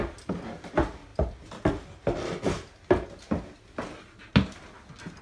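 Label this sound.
footsteps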